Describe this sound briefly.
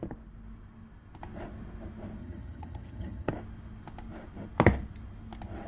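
Irregular clicks from a computer keyboard and mouse, a few much sharper and louder than the rest.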